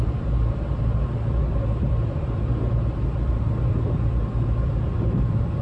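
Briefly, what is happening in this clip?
Tobu 200 series limited express heard from inside the passenger car while running: a steady low rumble of wheels and bogies on the rails, with a faint whine that slowly sinks in pitch.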